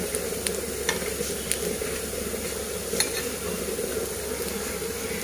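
Kebab patties of dal and chicken shallow-frying in oil on an iron tawa, a steady sizzle, with a few light clicks of a spatula against the pan.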